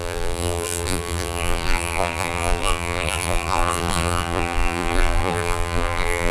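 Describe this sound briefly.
Close-up chewing and wet mouth sounds of a person eating beef curry and rice by hand.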